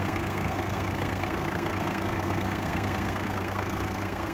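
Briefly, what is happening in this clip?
Mercedes-Benz Actros 2643's V6 diesel engine idling steadily, first heard close up in the open engine bay.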